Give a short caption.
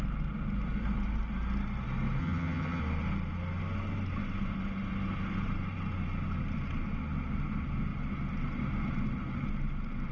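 Motorcycle engine running steadily on the move, its note shifting up and down a few times as the speed changes on a winding downhill road.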